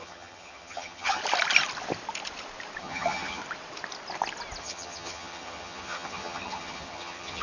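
Splashing in shallow river water as a hooked Arctic grayling is landed by hand, with a cluster of splashes early on and lighter ones after, over the faint steady run of the river.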